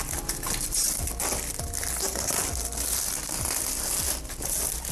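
Thin clear plastic shrink-wrap crinkling and crackling in irregular bursts as it is peeled and pulled off a cardboard smartphone box by hand.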